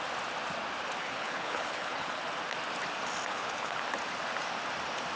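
Steady outdoor hiss with a few faint, irregular clicks and taps, about two to four seconds in, from a pony trotting in harness and pulling a light two-wheeled cart over sand.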